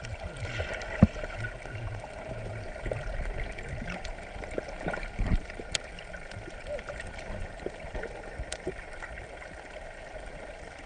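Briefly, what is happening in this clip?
Water moving around an underwater camera.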